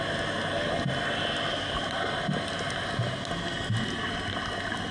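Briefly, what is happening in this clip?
A boat on the sea: a steady hiss of water and motor noise.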